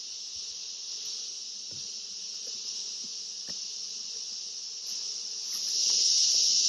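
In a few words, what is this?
insects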